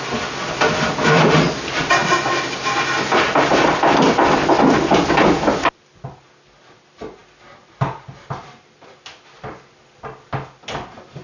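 Wooden lathe-frame rail being handled and fitted to the mortised post: scattered light knocks and rubbing of wood on wood. About halfway through, the background hiss drops out suddenly and the separate knocks stand apart.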